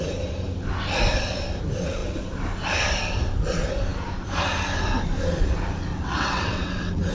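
A person in an ice bath breathing hard through pursed lips to cope with the cold, a series of forceful exhales recurring about every second or two.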